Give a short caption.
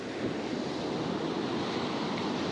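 Ocean surf breaking and washing up a sandy beach, with wind on the microphone, the rush swelling and easing in long surges.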